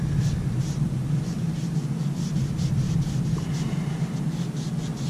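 Cloth rubbing along a steel knife blade in quick, irregular strokes, a dry scratchy swishing, over a low steady hum.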